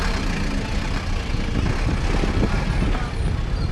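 Passenger bus engine running close by in street traffic, a steady low drone.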